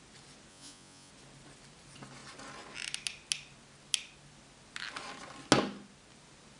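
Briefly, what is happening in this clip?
Paper and craft pieces being handled off the tabletop: soft paper rustles and a few sharp clicks.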